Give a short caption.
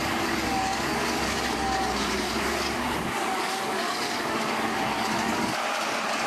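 Shantui DH17C2 crawler bulldozer working as it pushes dirt with its blade: its diesel engine runs steadily under load while the steel tracks roll over the soil.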